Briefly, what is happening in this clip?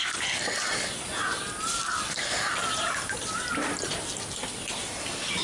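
A hand stirring spiced tamarind water (fuchka pani) in a glass bowl, with soft liquid swishing and dripping and a few light clicks.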